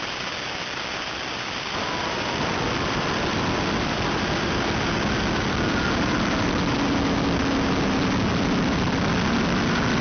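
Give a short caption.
Open-header V8 of a front-engine dragster running at low revs in the rollout after a pass, mixed with wind rushing over the on-board microphone.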